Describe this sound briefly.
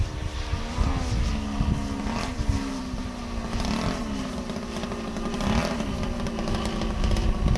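Engine of a radio-controlled aerobatic model airplane in flight, its pitch falling and rising again and again as it manoeuvres overhead.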